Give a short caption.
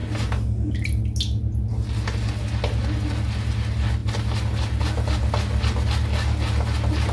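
Shaving brush working shaving soap into lather: rapid, wet squishing strokes.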